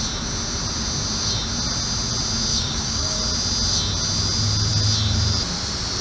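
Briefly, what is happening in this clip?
Insect chorus.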